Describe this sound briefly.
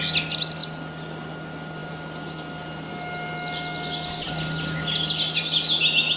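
Small birds chirping and twittering in quick, rising and falling calls, thick in some stretches and sparse in others, over a faint steady low hum.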